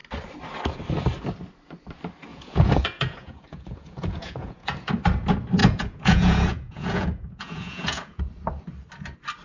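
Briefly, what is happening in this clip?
Irregular metal clanks, knocks and rattles from tools and fasteners being worked on the first-generation Honda Insight's metal IMA battery pack cover as it is unbolted.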